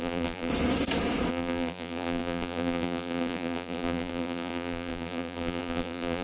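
Felt-tip marker writing by hand on paper: faint, irregular scratching strokes of handwriting, with a light tap about a second in.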